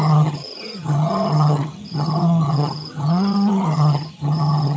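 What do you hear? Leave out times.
Male African lion roaring, a territorial bout.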